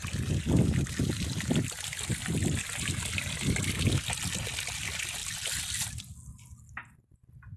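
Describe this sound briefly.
Water pouring from a pipe into a concrete cattle water trough, splashing steadily.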